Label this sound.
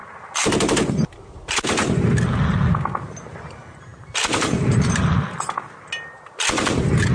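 machine gun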